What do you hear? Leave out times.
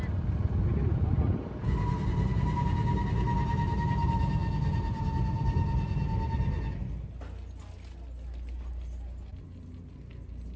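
Fox-body Mustang drag car's engine running loudly at low speed as it moves through the pits, with a deep, steady rumble.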